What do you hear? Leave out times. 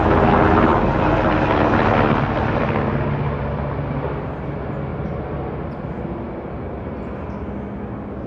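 Sikorsky UH-60 Black Hawk helicopter passing low overhead, its twin turboshaft engines and rotor running with a rapid rotor thudding.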